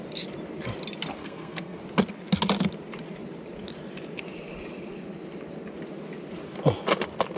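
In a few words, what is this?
handling noise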